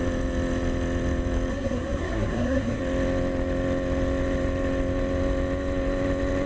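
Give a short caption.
80cc Zeda two-stroke bicycle engine, on a stock high-performance carburettor not yet rejetted, pulling at full throttle.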